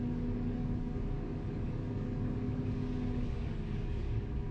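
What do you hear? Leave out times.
Heavy logging machine's diesel engine and hydraulics, heard from inside the operator's cab: a steady drone with whining tones that shift in pitch as the machine works, and a few knocks.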